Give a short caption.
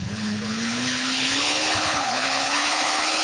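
Renault Clio S1600 rally car's engine at high revs as it accelerates through a bend. The pitch climbs with two brief dips at gearshifts.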